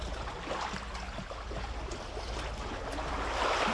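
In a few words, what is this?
waves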